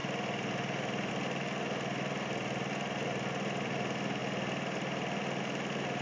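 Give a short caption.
Movie film projector running: a steady, unchanging mechanical hum and whir from its motor, fan and film transport.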